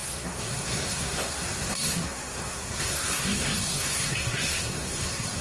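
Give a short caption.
Kitchen tap running into a stainless steel sink as a glass bottle is rinsed under it, with a few sharp clinks of glass.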